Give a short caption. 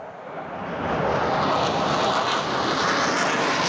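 Sukhoi Su-35 fighter jet flying low overhead on afterburner.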